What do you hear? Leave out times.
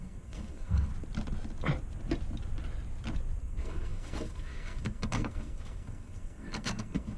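Hand tools clicking and knocking against the metal parts of a 1980 Honda CX500 engine, starting with a quick even run of about six clicks.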